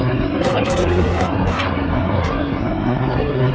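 Steady low hum of a busy supermarket with indistinct voices and faint plastic-bag rustles. Just before the end comes one short beep from the self-checkout's barcode scanner as an item is scanned.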